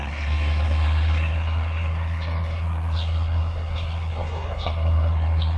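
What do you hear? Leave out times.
Outdoor background: a steady low rumble that swells and dips.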